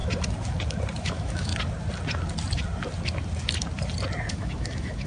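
Panting and quick footsteps on asphalt, with handling rustle and a steady low wind rumble on a hand-held phone microphone.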